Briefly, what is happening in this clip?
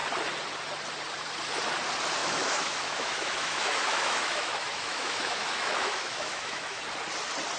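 Rushing water.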